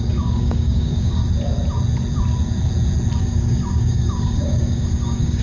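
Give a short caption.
Crickets and other night insects trilling steadily.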